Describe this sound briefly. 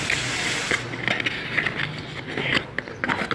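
Handling noise from a small cardboard box turned over in the hands.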